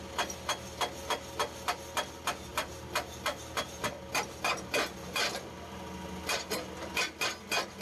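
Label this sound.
hydraulic breaker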